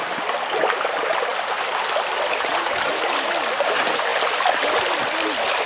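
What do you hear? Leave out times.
Shallow creek running over a bed of pebbles and gravel: a steady rush of flowing water.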